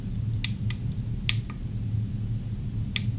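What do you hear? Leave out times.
Sharp clicks of remote-control buttons being pressed to step through an on-screen menu: about seven clicks, some in quick pairs, over a low steady hum.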